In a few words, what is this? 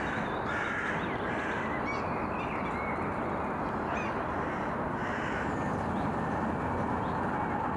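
bird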